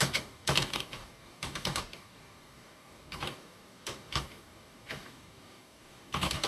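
Computer keyboard typing quietly, in short bursts of a few keystrokes separated by pauses of a second or so.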